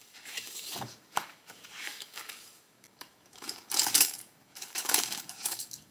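Pens and highlighters rattling and clicking against each other and the plastic as a hand rummages in a clear plastic zip pencil case, in several bursts, with one sharp click near the end before the sound cuts off.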